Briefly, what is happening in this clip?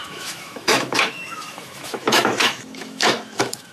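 Pine boards and steel pipe clamps being set out on a wooden workbench: irregular knocks and clatters of wood on wood and metal on wood.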